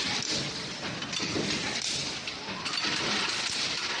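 Hot nut forging line machinery running: a steady mechanical din with many small clanks and knocks throughout.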